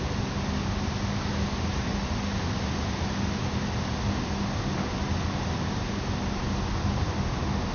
Tezno, Maribor, Slovenia - by the dumpsters
behind the factory, by a set of dumpsters full of metal shavings. i was actually waiting for some overheard metal signs to creak again in the breeze, but the y never did.